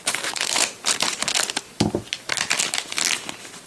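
Scissors snipping through a plastic toy blind bag, then the bag crinkling as hands pull it open, in a string of short, sharp crackles.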